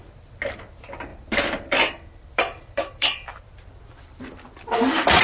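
Short metal clinks and clanks as locking pins are pulled and worked loose on a steel fold-down cargo rack, followed near the end by a louder clatter as the mesh rack, with the spare tire on it, swings down flat.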